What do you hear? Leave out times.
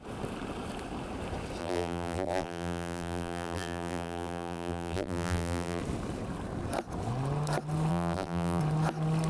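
A cleaver chopping tomatoes on a wooden cutting board.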